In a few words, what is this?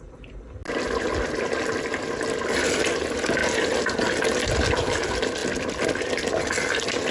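simmering stew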